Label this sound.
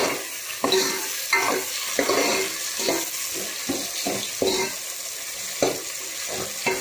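frying food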